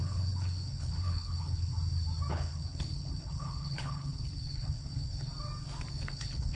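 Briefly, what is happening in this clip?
An insect's steady, high-pitched drone, one unbroken tone, with scattered light clicks and knocks.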